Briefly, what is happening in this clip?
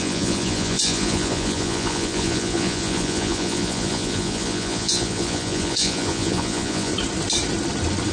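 Water boiling in a stainless steel steamer pot with the lid off, steaming a tray of rice cakes: a steady bubbling hiss. A few sharp clicks break it.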